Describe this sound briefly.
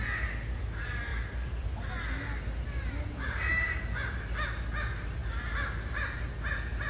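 Crows cawing over and over, a long run of short repeated calls, some overlapping.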